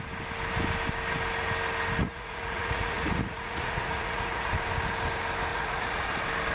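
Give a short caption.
A truck-mounted concrete pump running steadily, with a constant whine over its engine noise, while wind buffets the microphone in low gusts.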